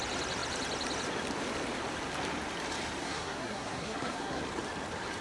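Wind rumbling on the microphone over small waves washing against a rocky seawall, with a spinning reel's fast high whirr as the line is wound in for about the first second and a half.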